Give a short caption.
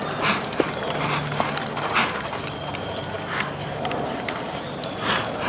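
Hoofbeats of a Chilean horse working through a reining pattern: irregular, unevenly spaced hoof strikes on the arena ground.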